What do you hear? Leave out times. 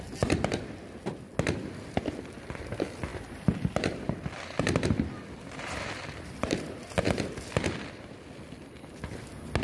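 Fireworks going off outdoors.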